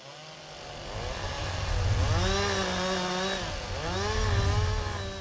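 Chainsaw engine revving: it fades in, rises in pitch about two seconds in, drops back briefly, then revs up again and holds before fading out.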